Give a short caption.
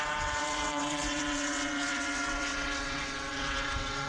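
Super Tigre 4500 single-cylinder two-stroke model engine, converted to run on gasoline, turning a 22x8 propeller on a radio-controlled aerobatic plane in flight.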